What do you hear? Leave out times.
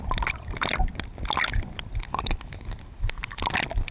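Pool water sloshing and splashing at the waterline around a swimming German Shorthaired Pointer, with the dog-mounted camera's housing dipping in and out of the water.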